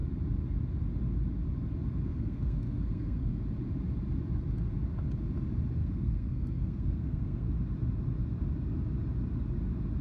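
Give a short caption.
Steady low rumble of cabin noise in a Boeing 737-800 on descent: engine and airflow noise heard from inside the cabin at a window seat over the wing.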